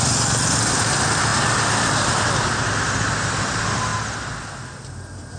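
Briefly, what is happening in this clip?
Road traffic.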